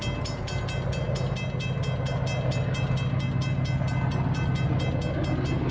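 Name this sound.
train horn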